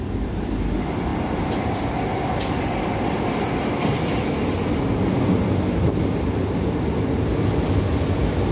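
Fiat Materfer subway train running into an underground station and along the platform: a loud, steady rumble of wheels and motors, with brief sharp high-pitched squeaks between about one and a half and four and a half seconds in.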